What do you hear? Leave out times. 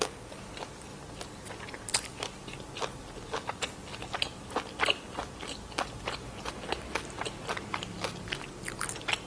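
Close-miked chewing of a chicken-mayonnaise sandwich with lettuce on soft white bread.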